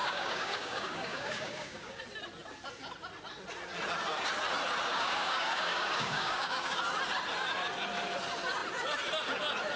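Studio audience laughing in two waves: the first laugh fades away about two and a half seconds in, and a second, louder laugh rises about three and a half seconds in and carries on to near the end.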